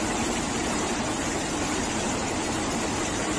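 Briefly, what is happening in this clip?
Plasser RM80-92U ballast cleaning machine at work, its engines and excavating gear running loudly and steadily as it digs out and screens track ballast.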